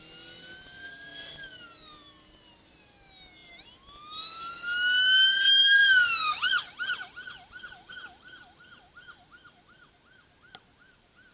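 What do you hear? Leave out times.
Vehicle siren sounding: a few long wails that rise and fall in pitch.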